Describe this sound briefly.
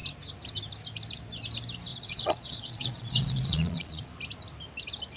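Young chicks peeping continuously in quick high cheeps.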